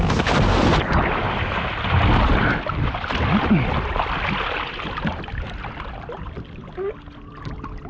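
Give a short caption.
A kayak capsizing.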